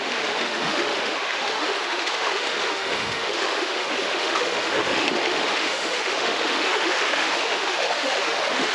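Shallow river running fast over stones in a riffle: a steady, even rush of water close to the microphone.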